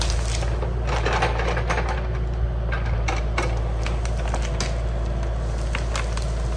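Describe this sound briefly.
A Kubota mini excavator's diesel engine running steadily while wood cracks, splinters and snaps over and over as trees and brush are pushed down and broken.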